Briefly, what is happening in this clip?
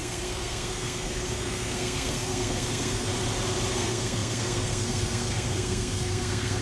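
Norfolk Southern freight train passing close by, led by GE Dash 9-40CW diesel locomotives.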